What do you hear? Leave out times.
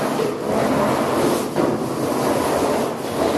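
Small cutting-edge paint roller rolled along the top of a wall to cut in against the ceiling.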